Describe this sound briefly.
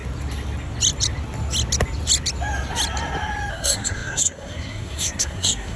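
Small birds chirping: many short, high chirps, often two in quick succession, repeating through most of the stretch.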